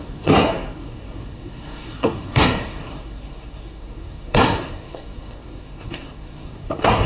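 Leather belt strokes in a strapping: about five sharp smacks roughly two seconds apart, the last two closer together.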